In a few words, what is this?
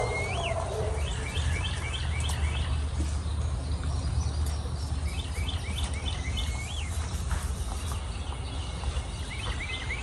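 bird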